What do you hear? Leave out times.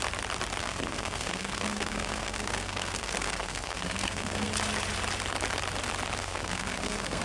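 Steady rain falling on hard ground and wet sand, an even hiss with no break.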